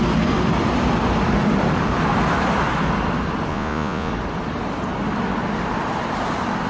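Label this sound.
traffic noise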